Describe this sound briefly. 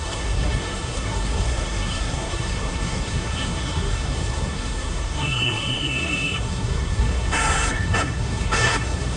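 Vehicle horns honking over a steady low rumble of road traffic.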